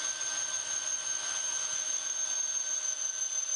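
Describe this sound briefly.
DeWalt cordless drill in low speed driving a carbide-tipped hole saw and its pilot drill into 316 stainless steel about 2 mm thick.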